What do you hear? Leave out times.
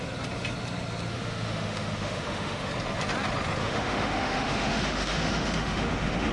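Heavy container trucks driving past close by, their diesel engines running under a steady wash of traffic noise, with a few short sharp sounds along the way.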